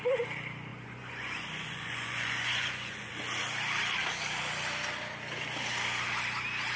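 Distant 1/8-scale nitro RC buggy engines (Alpha Dragon 4) buzzing as the buggies lap, the high whine rising and falling with throttle. A single sharp click sounds about three and a half seconds in.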